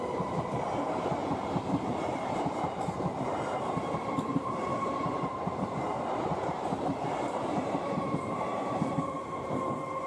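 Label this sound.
train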